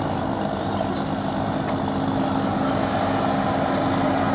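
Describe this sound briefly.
Steady low drone of a passing ship's diesel engine.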